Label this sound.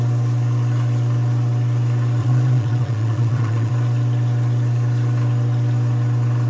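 wood lathe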